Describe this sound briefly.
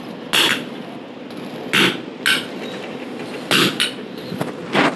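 Hammer blows on steel.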